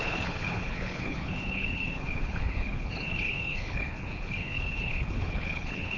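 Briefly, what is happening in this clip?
Crickets chirping at night.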